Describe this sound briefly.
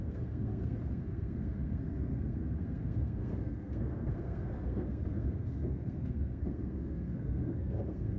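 Siemens Nexas electric train running along the track: a steady low rumble with faint, scattered clicks from the rails.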